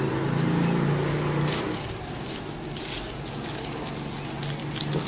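Thin plastic bags crinkling briefly a few times as they are handled, over a steady low hum.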